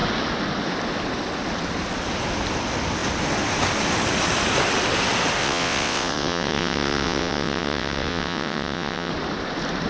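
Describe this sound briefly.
Sea swell washing and surging through kelp over a rocky intertidal reef, a steady rush of moving water, with wind buffeting the microphone.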